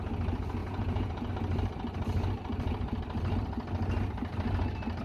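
Sonalika tractor's diesel engine running steadily with an even low hum.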